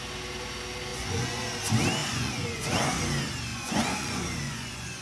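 Mercedes CLK55 AMG's 5.4-litre V8 idling, then blipped three times about a second apart, each rev rising and falling back, before it settles toward idle. It is breathing through a freshly fitted homemade 3.5-inch intake pipe with an open air filter.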